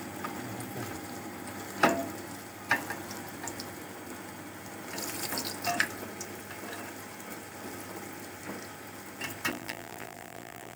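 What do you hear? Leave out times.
Folded flatbread turnovers deep-frying in hot oil in a large aluminium pot, with a steady sizzle.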